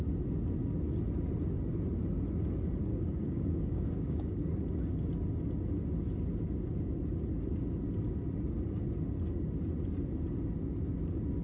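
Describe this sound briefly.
Steady drone inside an Airbus A320neo cabin: the CFM LEAP-1A turbofans and the airflow make a loud, even low rumble, with faint steady whining tones above it.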